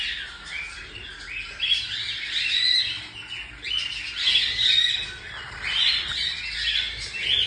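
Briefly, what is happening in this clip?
Cockatiel chicks squawking and chirping: a continuous run of many short, overlapping calls.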